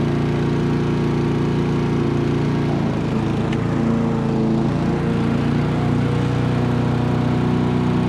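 Honda-engined Husqvarna rotary push mower running steadily at full throttle as it is pushed across the lawn. It holds an even speed: its over-revving fault is now cured.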